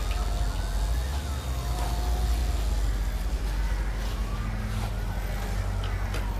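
OSET 20.0 Eco electric trials bike's motor whining, its pitch rising and falling twice as the throttle is opened and eased off, over a steady low rumble.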